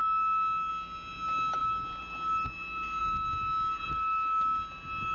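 Navigation lock's warning alarm sounding one steady, loud, high-pitched tone without a break, the signal that the lock is about to operate.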